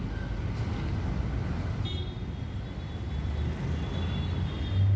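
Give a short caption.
Steady road traffic.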